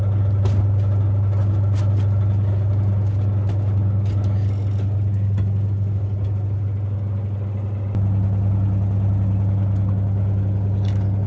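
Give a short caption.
Electric fan running with a steady low hum.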